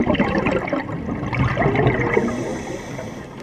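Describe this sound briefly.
Scuba regulator breathing underwater.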